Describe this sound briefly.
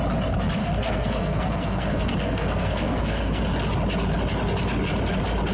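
Steady running noise of an old truck-mounted mud rotary drill rig, its engine and drive machinery working at an even pace.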